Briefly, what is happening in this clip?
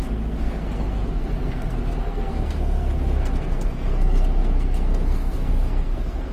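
Kubota KL380 tractor's naturally aspirated four-cylinder diesel engine running steadily as the tractor drives forward, with a faint whine that wavers in pitch.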